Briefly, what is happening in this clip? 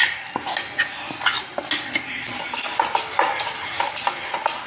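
A metal spoon stirring thick batter in a stainless steel bowl, with irregular clinks and scrapes of metal on metal.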